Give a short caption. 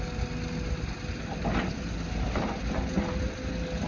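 Heavy earthmoving machine's engine running steadily with a constant whine.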